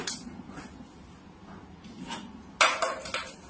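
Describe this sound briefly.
Sharp clinks of hard objects knocking together, in small groups.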